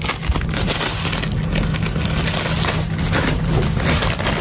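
Plastic packaging crinkling and crackling as it is handled and pulled open, with a steady low hum underneath.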